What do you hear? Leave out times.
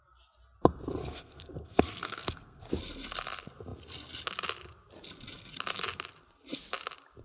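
Dried mung beans rattled and scraped against the silicone ear of a binaural microphone, giving close, crunchy grainy rustles with sharp clicks.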